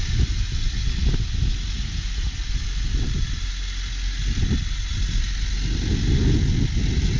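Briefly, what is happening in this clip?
Ford E-450 box truck's 7.3L PowerStroke turbo-diesel V8 idling steadily.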